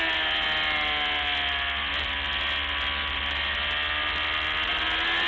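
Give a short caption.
600cc racing motorcycle engine running hard at high revs, its pitch rising and falling as the rider works the throttle and gears.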